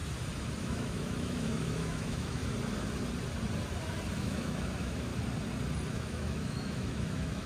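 Steady city street noise: motor traffic running close by, a low rumble with an even hiss of rain over it.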